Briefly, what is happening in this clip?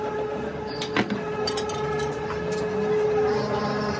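Steady hum of workshop machinery with several held tones, under scattered clacks and knocks.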